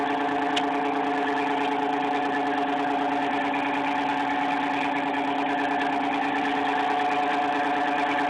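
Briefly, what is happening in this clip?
Fishing boat's engine running steadily under way: a loud, even drone with a constant pitch.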